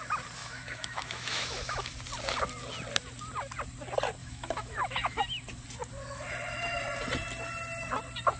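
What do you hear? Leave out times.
A mixed flock of chickens clucking and chattering with many short calls.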